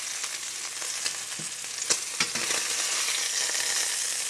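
Pork chops sizzling in hot olive oil in a stainless steel skillet as they brown: a steady high hiss, broken by a few sharp clicks of the metal tongs on the pan.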